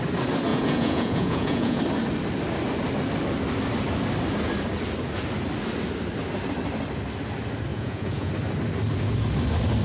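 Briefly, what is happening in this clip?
Freight train cars rolling past close by: a steady rumble of steel wheels on rail with clacking over the track.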